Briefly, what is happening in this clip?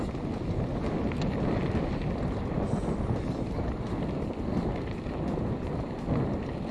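Wind buffeting the camera's microphone during a mountain-bike ride, a steady rushing noise mixed with the rumble of knobby tyres rolling over a dirt track and a few small clicks and rattles.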